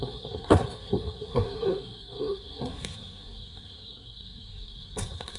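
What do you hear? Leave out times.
Knocks and clicks of soldering tools being handled against a circuit board on a workbench, a desoldering pump and soldering iron.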